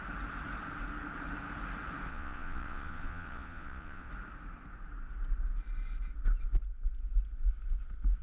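Wind rushing and buffeting over the microphone of a paramotor pilot's action camera as the pilot glides down with the engine killed. The buffeting grows louder and gustier about halfway through as the pilot comes in to land.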